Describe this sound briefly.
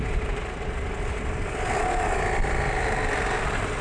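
Husqvarna Norden 901 parallel-twin motorcycle engine running as the bike is ridden, mixed with a steady rush of wind on the handlebar camera.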